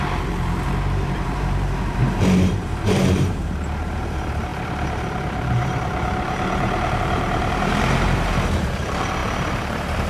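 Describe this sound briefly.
Engine of an old tracked vehicle running.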